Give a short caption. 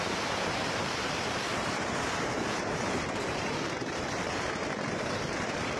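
Firecrackers packed into a large burning effigy going off in a dense, continuous crackle of rapid pops and bangs.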